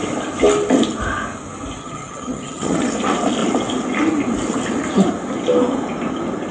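Water running from a tap into a washroom sink, splashing steadily, with a few knocks in the first second.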